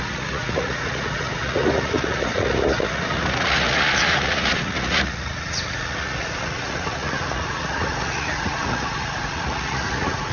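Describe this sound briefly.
Vehicle engine running steadily on the move, with road and wind noise, and a few sharp knocks or rattles along the way.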